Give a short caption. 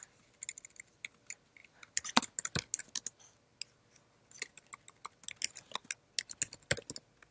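Typing on a computer keyboard: rapid runs of keystroke clicks in bursts, with short pauses between them.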